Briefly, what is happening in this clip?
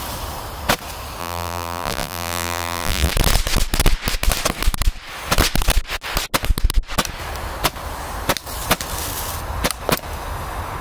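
Roman candles firing.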